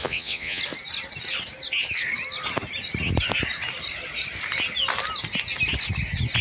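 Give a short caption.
Dawn chorus: many birds chirping and whistling at once in a dense, unbroken tangle of short calls.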